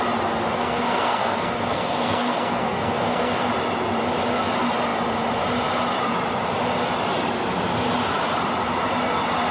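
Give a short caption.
A long Freightliner intermodal freight train passing through without stopping, its wagon wheels clattering over the rails in an even, repeating rhythm under a steady rumble.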